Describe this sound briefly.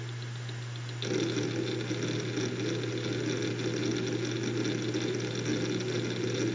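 WD Caviar Black 7200 rpm hard drive spinning with a steady hum, with a few faint head seek clicks.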